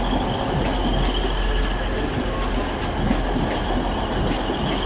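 Two coupled Class 185 diesel multiple units passing close by at speed: a steady loud rumble of wheels on rail and underfloor diesel engines, with occasional faint wheel clicks.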